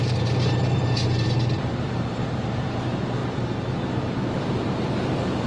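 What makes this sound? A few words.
vehicle engine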